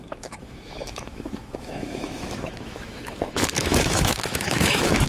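A McDonald's hamburger's paper wrapper crinkling as it is handled. After a quiet stretch, it comes as a loud burst of crackling for about a second and a half, starting about three and a half seconds in.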